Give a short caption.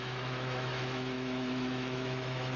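The engine and cutting deck of a Cub Cadet Ultima ZT1 zero-turn mower running at a steady speed while it mows leaf-covered grass. The drone is loud and even.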